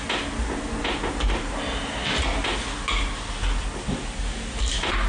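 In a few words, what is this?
zip tie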